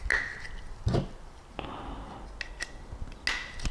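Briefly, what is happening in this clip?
A die-cast toy starship and its plastic packaging being handled.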